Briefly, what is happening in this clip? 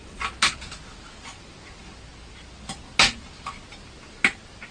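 A few sparse small clicks and taps of a plastic CompactFlash adapter and fingertips against the Amiga A600 motherboard's pin header as the adapter is worked into place.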